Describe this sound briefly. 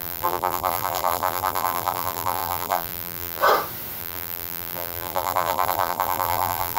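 Charcoal scratching across canvas in three faint spells of drawing strokes.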